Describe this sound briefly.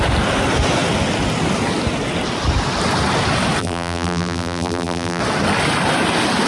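Small sea waves washing up over a sandy beach and drawing back, with wind buffeting the microphone.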